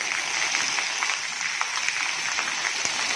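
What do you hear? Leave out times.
Heavy rain pouring onto wet tiled paving and a flooded street: a dense, steady hiss of splashing drops.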